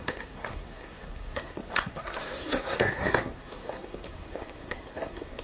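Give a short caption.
A person chewing a mouthful of peeled lemon close to the microphone, with irregular wet mouth clicks and smacks.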